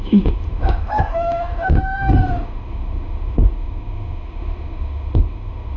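A rooster crows in the background for about a second and a half, starting about a second in. Sharp taps come about every one and a half to two seconds as the aari hook needle punches through fabric stretched tight on the frame.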